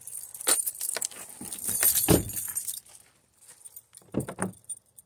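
Keys jangling and rustling, clicking handling noise as someone climbs out of a car, with a heavier thump a little over two seconds in, then a few lighter knocks and steps.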